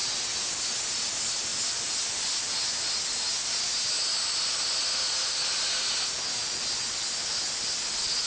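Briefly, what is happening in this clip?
INGCO angle grinder grinding metal.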